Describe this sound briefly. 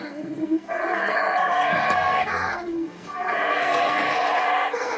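Black howler monkeys roaring.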